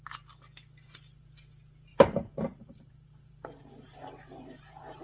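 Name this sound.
stirring spoon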